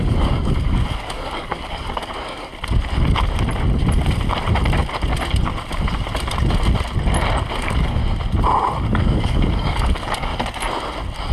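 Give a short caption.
Wind rushing over the microphone of a mountain bike on a fast descent, mixed with tyres and bike rattling over dirt and rocks; the rush rises and falls unevenly with speed.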